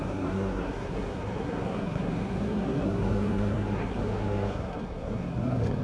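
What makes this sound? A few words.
motorcycle engine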